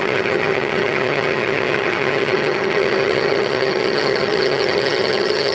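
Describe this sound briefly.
Metal lathe running with a steady whine while a turning tool cuts down the outside diameter of a metal bush held in a four-jaw chuck.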